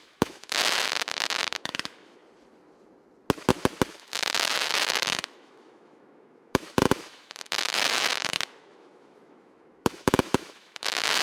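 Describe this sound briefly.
A 300-shot 1.2-inch firework battery firing.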